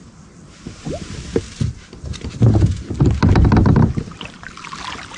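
Hooked largemouth bass splashing at the surface as it is landed into a net beside a kayak, with scattered knocks; the splashing is loudest for about a second and a half in the middle.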